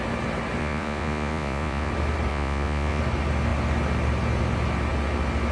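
Goodman GSZ14 4-ton heat pump outdoor unit running in cooling mode: the condenser fan's steady whoosh over the hum of its Copeland scroll compressor. The low hum grows a little louder about two seconds in.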